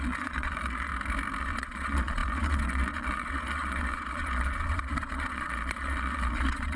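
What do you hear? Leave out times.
Wind buffeting the microphone of a handlebar-mounted action camera, over the steady rumble and rattle of a downhill mountain bike rolling fast over a rocky dirt trail.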